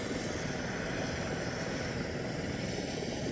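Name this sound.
helicopter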